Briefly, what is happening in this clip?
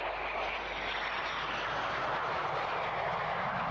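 Twin-engine CF-18 Hornet fighter jets (General Electric F404 turbofans) flying low approaches with gear down, giving a continuous loud jet roar.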